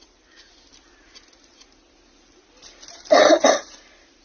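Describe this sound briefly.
Wood fire in a clay chulha crackling faintly, with irregular small pops.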